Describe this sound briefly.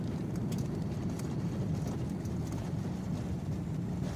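Jet airliner's engine and runway noise heard from inside the cabin during the landing rollout.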